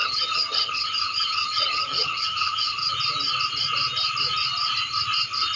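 Dense chorus of frogs calling from a rice field, several callers layered into a continuous din, with one high call pulsing about six times a second over a steadier lower drone.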